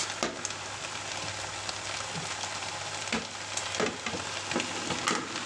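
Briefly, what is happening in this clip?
A spoon knocking and scraping in a biryani pot as a layer of chicken is spread over the rice, over a steady low sizzle. There are four sharp knocks.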